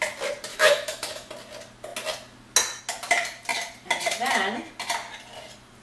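Metal spoon scraping and clinking repeatedly inside an open tin can, emptying pumpkin puree into a mixing bowl, in many quick irregular strokes.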